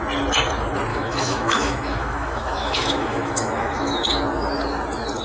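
Eating by hand: wet smacks and sharp clicks of chewing and of fingers working curry-soaked rice on a steel plate, about one a second, over a steady low hum.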